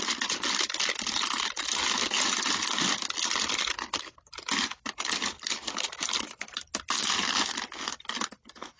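Plastic makeup tubes, compacts and brushes clattering and rattling against each other as a hand rummages through a full drawer of them. A dense run of clicks and rustling for about five seconds, then sparser separate clicks.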